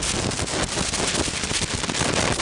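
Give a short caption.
Wind buffeting the microphone of a helmet camera on a moving motorcycle: a loud, crackling rush that swells and eases.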